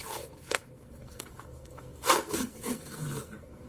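Hands handling things on a tabletop: a short rub and a small click in the first second, then a louder cluster of scuffs and knocks a little past two seconds in, as the glue bottle is taken away and a roll of tape is set down.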